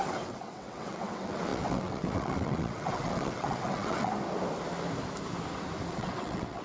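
The last wagons of an engineering freight train rumbling and clattering past on the rails and drawing away, with a steady rush of noise and wind on the microphone.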